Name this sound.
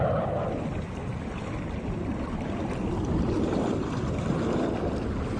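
jet aircraft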